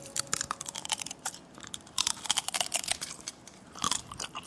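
Close-miked crunching and chewing of soy-sauce marinated raw crab (ganjang gejang), shell included, with many sharp crackles as the shell breaks between the teeth.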